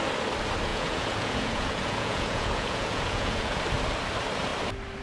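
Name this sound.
stream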